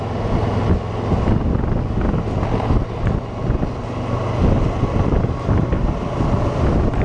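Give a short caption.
Kawasaki Versys 650's parallel-twin engine running while the motorcycle is ridden, mixed with heavy wind noise on the camera microphone.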